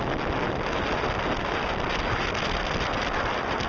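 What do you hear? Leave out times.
Strong wind buffeting the microphone over the rush of white water along a sailing yacht's hull in rough seas.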